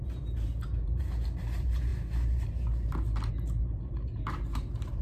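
Person chewing nachos with tortilla chips, a few scattered small crunches and clicks over a steady low hum.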